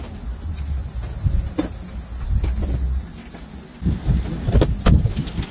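Steady high-pitched chorus of insects, with a low rumble of wind on the microphone. Near the end come a few heavy footsteps close by.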